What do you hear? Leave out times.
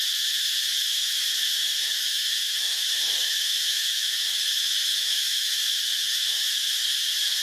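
Steady, unbroken forest insect chorus, high-pitched and dense, with faint scattered short calls beneath it.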